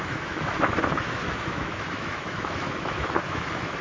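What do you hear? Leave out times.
Wind rushing over the microphone of a scooter under way, mixed with its engine and road noise.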